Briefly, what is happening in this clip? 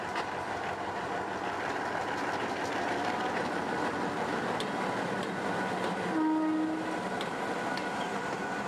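GM G22 diesel-electric locomotive, with an EMD 645 two-stroke engine, running at low speed while shunting. It passes close by with its wheels clacking over the switches.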